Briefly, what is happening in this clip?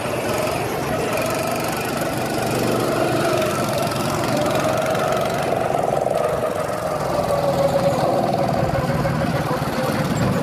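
Small gas engines of go-karts running under throttle, their pitch rising and falling as the karts speed up and slow through the turns.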